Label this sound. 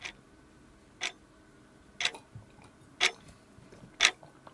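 clock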